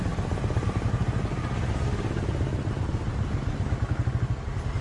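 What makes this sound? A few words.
motorcycle engine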